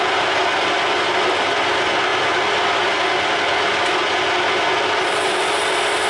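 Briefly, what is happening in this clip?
Harrison M300 geared-head lathe running steadily, its gearbox giving a constant mechanical whirr while a tool turns a brass bar.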